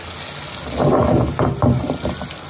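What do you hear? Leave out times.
Thick masala gravy sizzling in a kadhai while paneer cubes are stirred in with a spatula.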